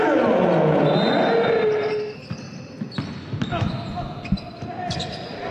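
Basketball bouncing on a hardwood court during live play, with faint players' voices in a large, nearly empty arena hall.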